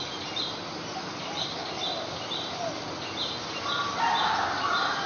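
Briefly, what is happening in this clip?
Sooty-headed bulbuls calling.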